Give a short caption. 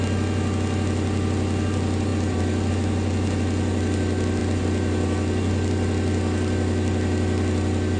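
Boom-crane truck engine running steadily while the hydraulic crane lifts and lowers a truck cab.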